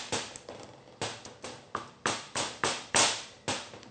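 Wooden pestle pounding a thick batter of glutinous rice flour, green tea and mashed tofu in a ceramic bowl: about ten sharp strikes, two or three a second and unevenly spaced, crushing the lumps of tofu that remain.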